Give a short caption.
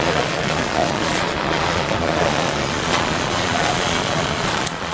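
Freight train of open gondola wagons and a covered hopper wagon rolling past, its wheels running on the rails with a steady, even rumble.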